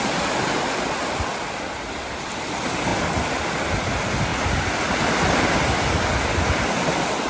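Small sea waves breaking and washing up onto a sandy beach in a steady wash of surf. Wind buffets the microphone with a low rumble that grows stronger about two and a half seconds in.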